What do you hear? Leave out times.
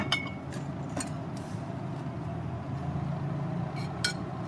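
A metal spoon clinking and scraping against a ceramic plate as noodles and sauce are mixed.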